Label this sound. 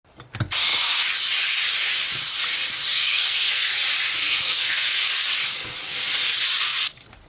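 knife chopping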